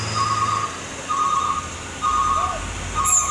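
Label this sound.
reversing alarm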